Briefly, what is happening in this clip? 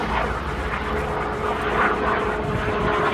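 Helicopter in flight at a distance, its rotor and engine noise rising and falling.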